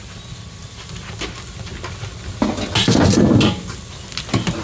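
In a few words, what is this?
smoker lid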